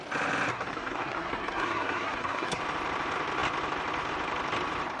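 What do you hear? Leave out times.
Small electric motor of a homemade miniature toy tractor running with a steady whir as it drives the toy along.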